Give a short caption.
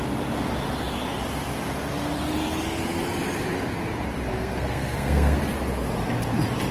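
Road traffic on a city boulevard: cars and vans driving past in a steady rush.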